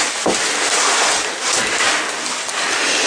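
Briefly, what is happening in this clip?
A person moving about: quiet rustling with about four scattered short knocks.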